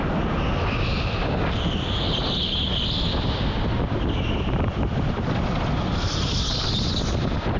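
Rental go-kart driving at race speed, heard from a camera mounted on the kart: a steady, loud drive and rolling noise, with brief higher-pitched patches as it goes through corners about two and a half and six and a half seconds in.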